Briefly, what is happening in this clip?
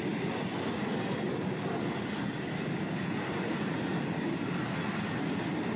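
Freight train passing at speed.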